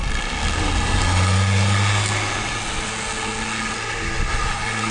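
Corded electric random orbital sander switched on at the start and running steadily on a wooden board, a motor hum over an even sanding hiss.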